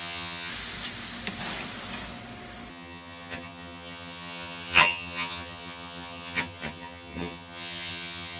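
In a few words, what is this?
environmental chamber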